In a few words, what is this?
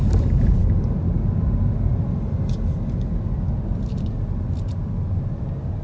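car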